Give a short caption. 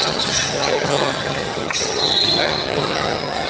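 Indoor basketball game sounds in a large, echoing gym: a basketball dribbling on the hardwood court amid many voices of players and spectators talking and calling out, with a few short high squeaks scattered through.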